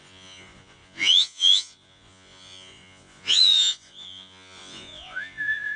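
A herder whistling to a flock of sheep and goats: two short, sharp rising whistles about a second in, a louder rising whistle midway, then a longer held whistle at a lower pitch near the end.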